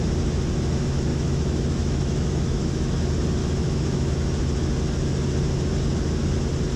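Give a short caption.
Helicopter in steady flight: rotor and engine running with an even, unchanging drone.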